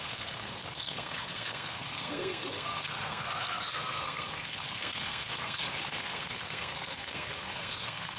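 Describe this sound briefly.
Water running steadily out of an open garden hose onto leaf litter at the base of a coffee plant, a soft hiss and trickle.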